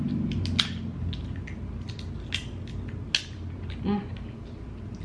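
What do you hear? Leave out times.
Dungeness crab shell being cracked and picked apart by hand, with a few sharp snaps and crackles.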